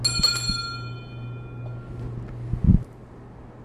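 Altar bell rung at the consecration of the host, a bright ring of several high tones that dies away over about two seconds. A steady low hum runs underneath, and there is a knock near the end.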